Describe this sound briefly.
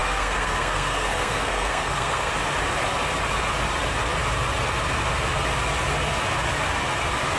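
Steady rushing noise that holds at one level without a break.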